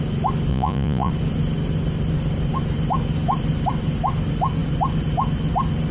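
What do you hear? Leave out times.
White-breasted waterhen calling.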